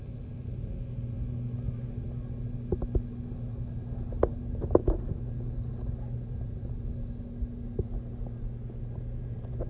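A steady low hum over rumble, with a few short faint clicks around the middle.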